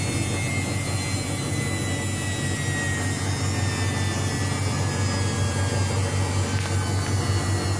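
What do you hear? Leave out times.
Luxor WM 1042 front-loading washing machine spinning an unbalanced load on its 800 rpm spin cycle: a steady low hum with a faint motor whine that slowly falls in pitch.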